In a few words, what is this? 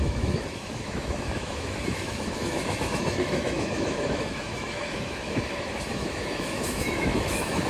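freight train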